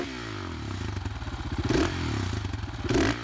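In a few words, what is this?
motorcycle engine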